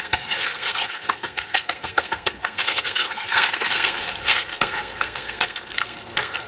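Steel shovel-head blade of a Crovel Extreme II multitool chopping into a small tree trunk like an axe: a run of lighter knocks, then four heavy blows about a second apart in the second half. A stretch of rustling in dry leaves comes near the middle.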